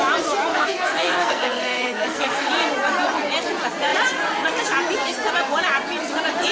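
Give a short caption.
A crowd talking over one another, a continuous babble of many voices in a large room.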